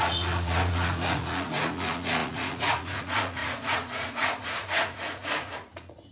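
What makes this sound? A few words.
hand saw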